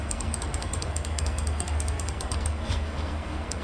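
Rapid, even clicking at a computer, about eight clicks a second, as an image is zoomed in step by step. The clicking thins to a few scattered clicks about two and a half seconds in, over a steady low hum.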